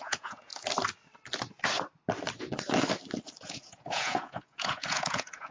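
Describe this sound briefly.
Cardboard card box and its inner tray being pulled and torn apart by hand, with a plastic-wrapped pack handled: a run of irregular crackling, tearing and rustling noises with short gaps.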